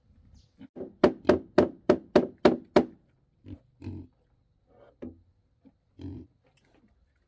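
Hammer blows, a quick run of about eight strikes at roughly four a second, followed by a few scattered, weaker knocks.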